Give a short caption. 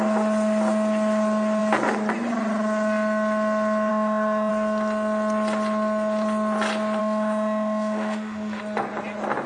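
A steady, low buzzing hum held on one pitch.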